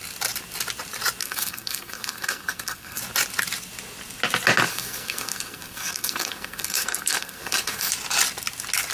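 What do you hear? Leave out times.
Thin masking paper and sticky tape being peeled and pulled off a painted plastic scale model.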